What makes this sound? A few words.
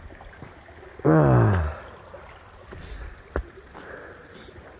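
voice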